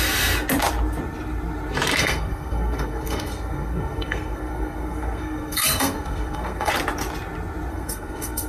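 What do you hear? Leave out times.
Small grooming scissors snipping the fur on a Persian cat's face: scattered soft clicks.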